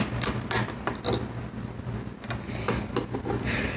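Light clicks and taps of a hook working rubber bands over the pegs of a small plastic Alpha Loom: several sharp clicks in the first second and a half, then sparser ones, with a short rustle just before the end.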